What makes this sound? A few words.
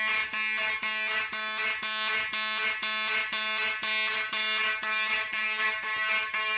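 fire alarm horn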